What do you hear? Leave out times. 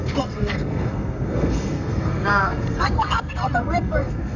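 A 1932 R1 subway car running through a tunnel, its wheels and traction motors making a steady rumble.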